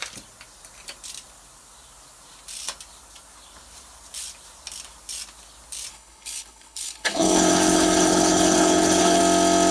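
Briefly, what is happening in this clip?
Scattered clicks and knocks from a socket ratchet as spark plugs are undone.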